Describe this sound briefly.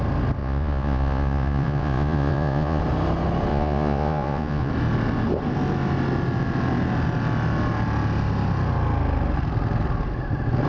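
Ducati 959 Panigale's Superquadro L-twin engine under way, its note climbing several times and each time dropping back sharply.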